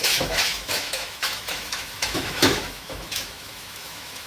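Cooked clam shells clicking and clattering against one another and the frying pan as they are picked over by hand: a loose series of sharp clicks for about three and a half seconds, then only a faint steady hiss.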